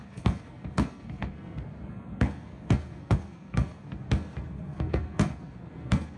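Aerial firework shells bursting in a quick, irregular series of sharp bangs, about two a second, with a short pause about a second in.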